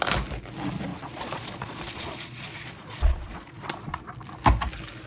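Thin cellophane wrapper crinkling as it is peeled off and crumpled from a cardboard crayon box, with a couple of soft knocks of the box against the desk about three and four and a half seconds in.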